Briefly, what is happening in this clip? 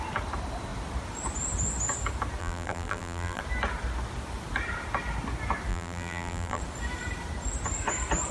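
Woodpecker pecking at a tree: irregular, sharp taps scattered throughout, not a drumming roll.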